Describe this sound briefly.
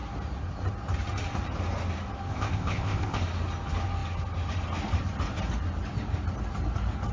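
Zurich city tram rolling past close by through the track curves. It gives a steady low hum, with scattered clicks and knocks of the wheels over the rails, getting a little louder as it nears.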